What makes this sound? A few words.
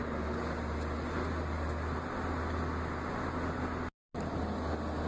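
vehicle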